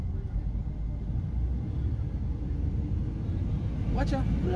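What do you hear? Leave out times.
Low, steady rumble of a car's engine and tyres heard from inside the cabin while it drives slowly in town traffic.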